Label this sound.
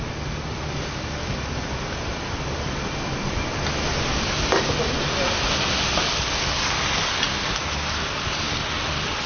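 claypot sizzling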